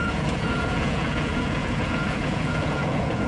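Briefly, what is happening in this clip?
Heavy diesel engines of a Shantui bulldozer and a dump truck running.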